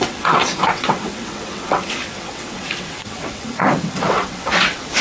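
Irregular light knocks and clicks of things being handled and set down on a wooden table, about a dozen in all, the loudest about three seconds in.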